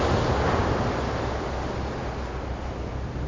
后沃海濱公園, Beigan Township - Sound of the waves
Sound of the waves, Very hot weather, Nearby road under construction
Zoom H6 XY